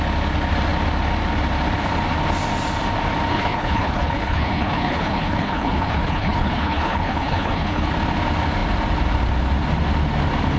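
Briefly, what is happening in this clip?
Sutphen aerial ladder truck's diesel engine running steadily while the aerial ladder is in use.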